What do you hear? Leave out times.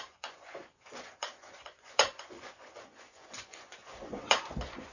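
A dog rummaging and eating with its head inside a cardboard box packed with paper. Paper and cardboard rustle and crinkle irregularly throughout, with a handful of sharp knocks and snaps against the box.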